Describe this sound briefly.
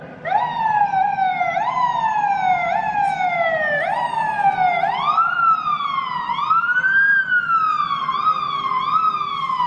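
Fire engine siren wailing over and over.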